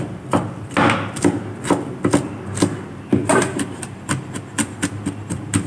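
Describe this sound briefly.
Cleaver chopping peeled garlic cloves on a wooden cutting board: quick, uneven runs of the blade knocking on the board, with a few harder strikes among them.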